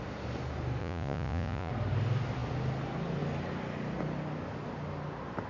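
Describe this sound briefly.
Steady road traffic noise from city streets.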